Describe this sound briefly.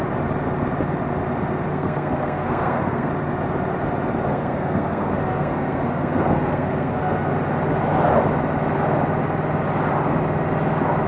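Yamaha Venture motorcycle's V4 engine running steadily at cruising speed through its stock mufflers, with wind and road noise.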